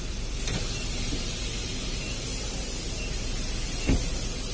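Steady hiss, with a faint click about a second in and a short thump near the end.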